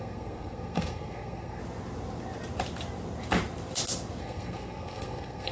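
Blue slime that is clicky being stretched and handled, giving a handful of sharp clicks and pops, the loudest about three and a half seconds in.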